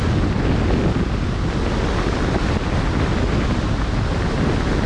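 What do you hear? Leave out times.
Wind buffeting the microphone at sea, a steady low rumble, with the wash of choppy waves beneath it.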